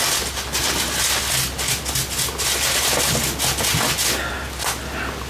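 Makeup brushes being rummaged through: a run of light clicks and rustles of brush handles knocking together, with one sharper click near the end.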